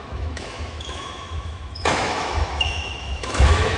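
Badminton rackets striking a shuttlecock in a doubles rally: three sharp hits spread over the few seconds, the loudest about two seconds in, each ringing on in the echo of a large metal-walled hall. Short high squeaks of court shoes come between the hits.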